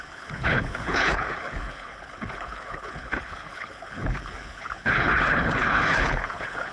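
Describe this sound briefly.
Whitewater rapids rushing past a canoe hull.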